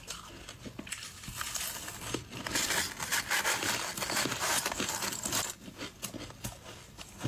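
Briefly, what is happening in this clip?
Shaved ice being crunched and chewed, with a metal spoon scooping through the icy slush. The crackly crunching is uneven.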